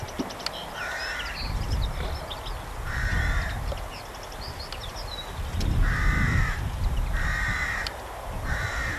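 Crow cawing: five short harsh calls spaced one to three seconds apart, over a low rumble that swells and fades.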